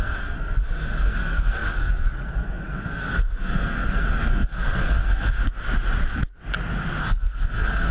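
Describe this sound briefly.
Wind buffeting a helmet-mounted GoPro's microphone and skis scraping over hard-packed snow at speed on a ski cross run, a loud steady rush with a deep rumble.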